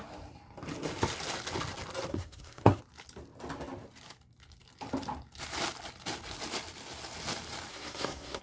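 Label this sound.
tissue paper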